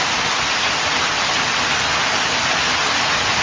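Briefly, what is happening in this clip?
Heavy rain falling steadily, heard through a doorbell camera's microphone.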